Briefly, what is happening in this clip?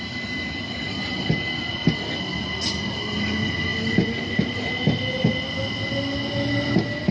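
Southern Class 377 Electrostar electric multiple unit accelerating away from a platform. Its traction motor whine climbs steadily in pitch and grows louder as it speeds up. The wheels click over rail joints, faster and more often as it gathers speed.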